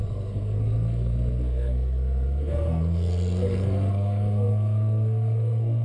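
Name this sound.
car engine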